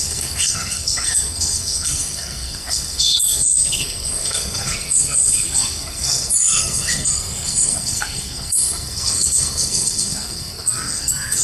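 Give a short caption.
Plain parakeets (Brotogeris tirica) giving short, shrill, high-pitched chirps, scattered irregularly throughout, over a steady high background hiss.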